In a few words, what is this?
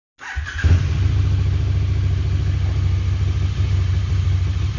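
motorcycle engine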